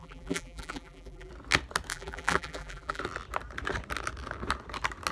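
Clear plastic toy packaging crinkling and clicking irregularly as fingers pick and pull at it, trying to get it open.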